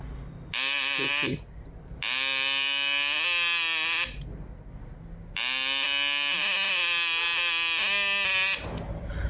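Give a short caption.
Loudspeaker driven by a 555-timer oscillator giving a harsh, buzzy square-wave alarm tone.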